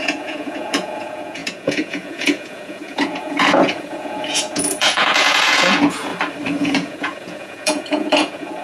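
Small clicks and scrapes of a Phillips screwdriver and hands working the plastic housing of an Oase Aquarius Fountain Set Eco pond pump as the four screws holding its volute are undone. A louder knock comes about three and a half seconds in, and a short run of rapid fine rattling clicks follows around five and a half seconds in.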